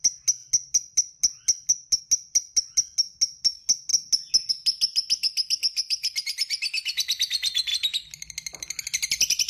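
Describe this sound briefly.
Fischer's lovebird singing its long 'ngekek' chatter: a rapid, unbroken string of shrill notes.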